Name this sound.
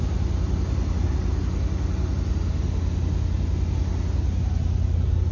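car engine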